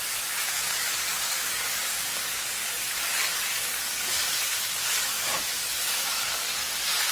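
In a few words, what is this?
grill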